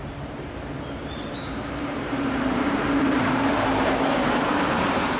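A vehicle passing by: a rushing sound with a steady hum that swells to its loudest about three and a half seconds in and then fades. A bird chirps briefly about one and a half seconds in.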